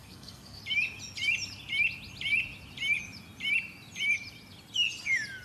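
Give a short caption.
Songbirds singing: a steady stream of high chirps, quick repeated-note phrases and short trills with hardly a pause.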